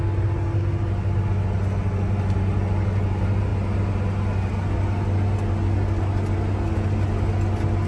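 John Deere 8760 articulated four-wheel-drive tractor's six-cylinder diesel engine running steadily, a constant droning hum heard from inside the cab.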